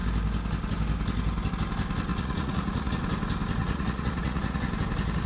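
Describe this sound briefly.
Small petrol engine of a large-scale RC MAZ-537 model idling just after starting, with a rapid, even beat.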